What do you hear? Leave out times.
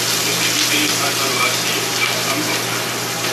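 Food sizzling in hot oil in a skillet as it is stirred with a spatula, a steady hiss with a few light clicks of the spatula against the pan.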